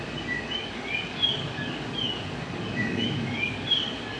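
Birds chirping: short, high, falling notes repeating every half second or so, over a steady low hum.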